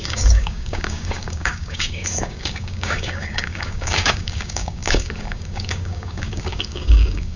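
Rotisserie chicken being torn apart by hand: crispy skin and meat pulled off in sticky, wet crackles and sharp snaps, the loudest snaps about three and a half and four and a half seconds in.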